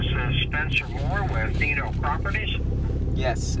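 Talking over the steady low rumble of a Ford Mustang, heard from inside its cabin.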